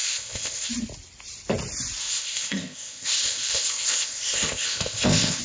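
Pygmy goats fighting: a scuffle of irregular thuds and knocks, the loudest about five seconds in.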